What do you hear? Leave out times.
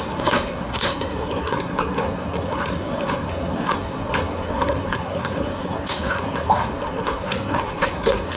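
A person chewing food close to the microphone.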